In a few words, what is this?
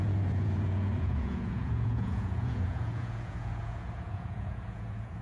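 engine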